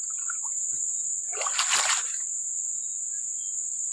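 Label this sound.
fish splash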